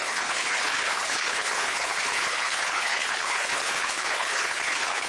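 Audience applauding: steady, dense clapping.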